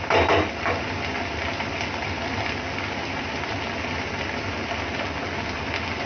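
Chowmein noodles sizzling steadily as they fry in a pan on a gas stove. About half a second in, a wooden spatula knocks a couple of times against the pan.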